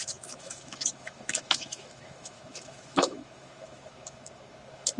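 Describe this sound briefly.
Paper sticker sheets and packs being handled and shuffled on a desk: an irregular string of short rustles and light taps.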